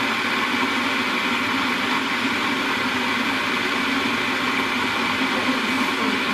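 A loud, steady whirring drone that holds level and does not change.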